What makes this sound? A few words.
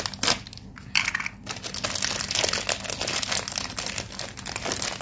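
plastic packaging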